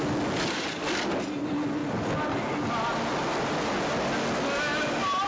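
Heavy wind noise and rushing sea from a sailing yacht under way in rough water, a loud, steady roar. Near the end a few wavering high tones rise above it.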